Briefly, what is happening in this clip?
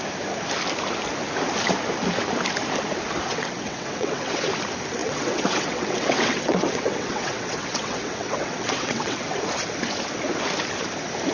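Steady rush of a shallow river running over stones.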